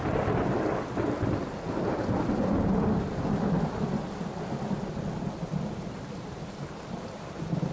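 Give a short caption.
Thunderstorm.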